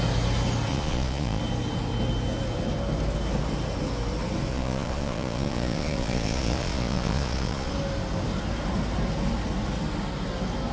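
Steady engine rumble with a faint wavering hum.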